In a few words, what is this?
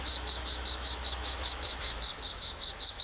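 cricket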